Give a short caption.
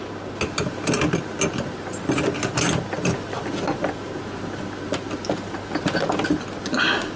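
Irregular small metal clicks, taps and scrapes as the finned cylinder of a Motobécane AV89 two-stroke engine is worked down over its studs and onto the piston with its new rings squeezed in.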